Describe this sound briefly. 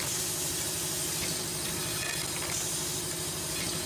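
Automatic screw-driving machine running: a steady mechanical hum and hiss, with occasional short clicks as the indexing table and pneumatic units move.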